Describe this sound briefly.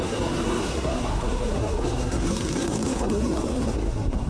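Enduro dirt bike engine running under load on a rough trail.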